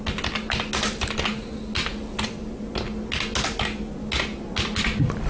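Typing on a computer keyboard: a faint, irregular run of key clicks as a short name is typed out.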